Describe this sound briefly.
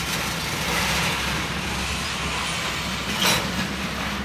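Loaded freight hopper cars rolling past, a steady rumble and hiss of steel wheels on the rails.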